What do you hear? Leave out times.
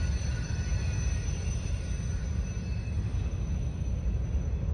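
Covered hopper cars of a freight train rolling past close by, with a steady low rumble of wheels on rail.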